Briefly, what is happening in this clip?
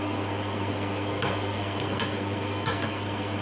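Steady low electrical hum with a background hiss, like a fan or appliance running in a small room.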